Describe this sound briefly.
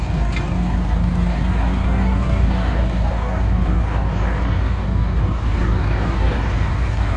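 Vintage Case tractor's engine running steadily as it pulls a trailed plough through the soil, a low, even engine note.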